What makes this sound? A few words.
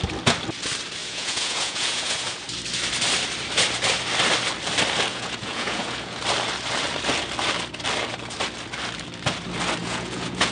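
barbecue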